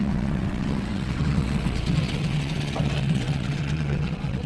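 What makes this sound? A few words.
boat motor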